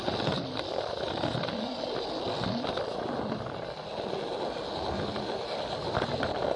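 Plarail toy train running on plastic track, its small motor and plastic wheels making a steady rolling rumble close up, with occasional clicks at the track joints. Crowd voices murmur behind it.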